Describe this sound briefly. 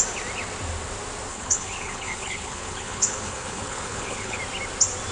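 Honeybees buzzing around an opened nuc hive: a steady hum of the colony and flying bees.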